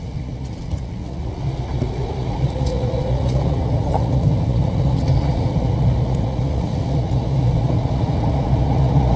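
Car driving slowly on a road: a steady low rumble of engine and tyres that grows gradually louder.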